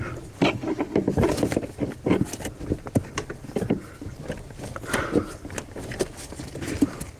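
Irregular small clicks, taps and scrapes of a pry tool against the brake pedal and brake booster push rod as the rod is forced off the pedal.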